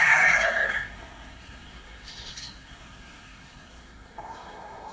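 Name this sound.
rooster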